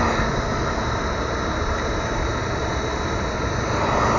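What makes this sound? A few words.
heat gun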